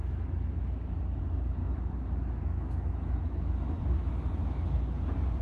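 Tokyo Metro 16000 series electric train running, heard from inside the car as a steady low rumble with a rushing noise over it.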